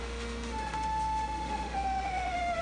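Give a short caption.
Rear-loader garbage truck running its engine at raised revs to work the hydraulic compactor: a loud steady rumble.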